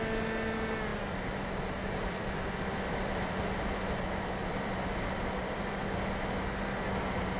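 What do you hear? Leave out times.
Electric motor and propeller of a Dynam Hawk Sky RC plane running steadily in flight, heard from the onboard camera over a heavy rush of air.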